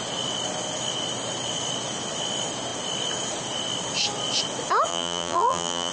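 Crickets chirping steadily as a night ambience, with two short rising squeaks about five seconds in.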